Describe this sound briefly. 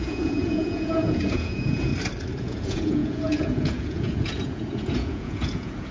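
A 71-623 (KTM-23) low-floor electric tram passing close by, with a high steady whine and a run of clacks as its wheels go over the rail joints.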